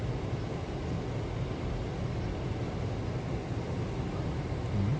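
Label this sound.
car interior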